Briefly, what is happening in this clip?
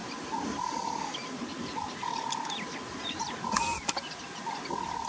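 Birds calling in the bush: one short mid-pitched note repeats over and over, with scattered quick high chirps from other birds.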